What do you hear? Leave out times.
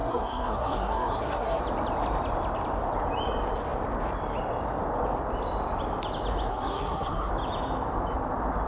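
Outdoor ambience: small birds chirping on and off over a steady, faint background hiss.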